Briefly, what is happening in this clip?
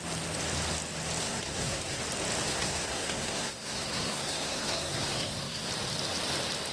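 Heavy rain falling steadily onto flooded, stony ground, drops splashing into standing water.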